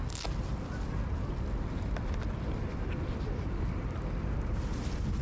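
Wind rumbling on the microphone, a steady low rumble over an outdoor background, with one brief sharp hiss just after the start.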